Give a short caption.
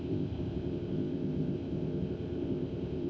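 Berlin S-Bahn class 481 electric multiple unit running between stations: a steady rumble of wheels on the track, with a faint electric whine from the traction drive gliding slowly in pitch.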